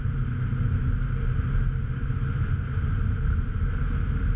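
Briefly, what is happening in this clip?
Ford 5.0 L (302) V8 of a 1995 F-150 pickup running steadily at cruise, its exhaust note loud and even with no revving.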